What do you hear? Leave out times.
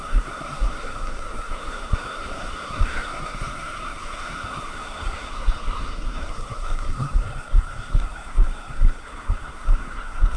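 Wind and waves on the microphone at the shore: irregular low thumps and rumble over a steady hiss of surf.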